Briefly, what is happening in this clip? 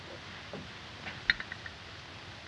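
A few faint, scattered clicks and clinks of glass and bottle as a drink is measured and poured at a bar.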